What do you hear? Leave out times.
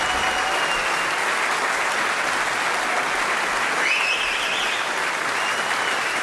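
Sustained applause from a large concert-hall audience, a dense even clapping with a few short high whistles cutting through now and then.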